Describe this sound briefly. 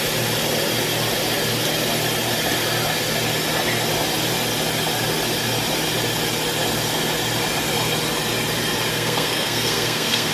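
Kitchen faucet running hot water into a plastic pitcher, a steady rush of water as the pitcher fills.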